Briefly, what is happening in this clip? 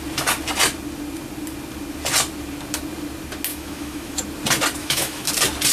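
Irregular clicks, taps and knocks of hands handling metal switch fittings and cable clips on a steel frame, over a steady low hum.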